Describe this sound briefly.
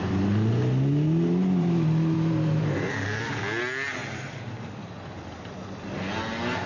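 Lamborghini Murciélago's V12 revving hard in repeated bursts as it pulls away, its pitch climbing and falling with each rev.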